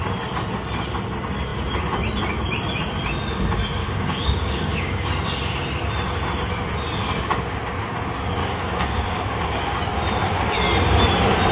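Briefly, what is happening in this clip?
Insects droning steadily.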